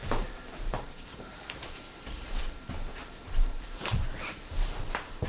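Hands handling small lamp-kit parts and their plastic packaging: scattered clicks, knocks and rustles at irregular intervals, with a few low thumps.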